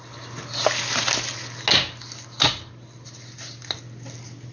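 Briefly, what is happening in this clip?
Plastic bags crinkling and rustling as they are handled, with about a dozen sharp clicks of hard Ayilo clay discs knocking together as they are set down in a stack.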